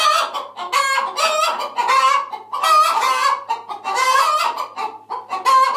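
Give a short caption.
A flock of chickens calling loudly.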